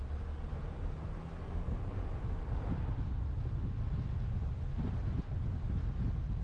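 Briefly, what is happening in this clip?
Road noise and wind of a car on the move: a dense, uneven low rumble of wind buffeting the microphone over tyre and engine noise.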